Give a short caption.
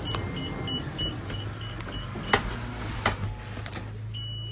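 Toyota Alphard's power sliding door worked from the remote key fob.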